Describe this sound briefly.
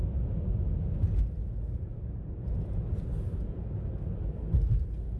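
Car cabin road noise while driving: a steady low rumble of tyres and engine, with a few light knocks from bumps along the way.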